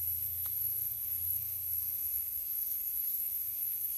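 Steady low electrical hum, easing slightly about one and a half seconds in, with one faint click under half a second in.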